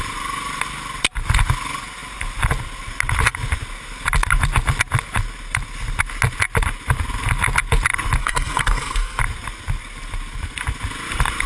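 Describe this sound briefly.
Dirt bike engine running as the bike rides a rough wooded trail, with frequent knocks and rattles from the bumps.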